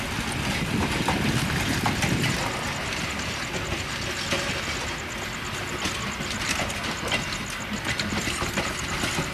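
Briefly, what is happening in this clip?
A passenger train running past, wheels rumbling on the rails.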